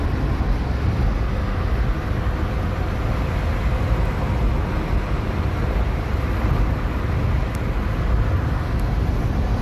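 A car driving along, heard from inside the cabin: a steady low rumble of engine and road noise that runs on evenly.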